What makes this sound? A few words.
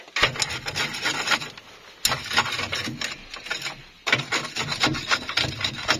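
metal tools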